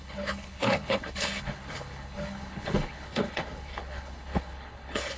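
Car door being handled: a sharp latch-like knock about a second in, then lighter clicks and knocks, and a short rustle near the end.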